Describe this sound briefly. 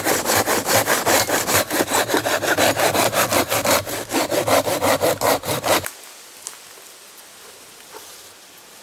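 Silky Bigboy folding saw cutting through the wall of a hollow, rotten tree stump in fast, even strokes.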